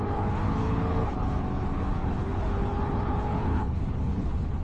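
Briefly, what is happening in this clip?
BMW E92 M3's V8, with aftermarket downpipes, accelerating hard, heard from inside the cabin.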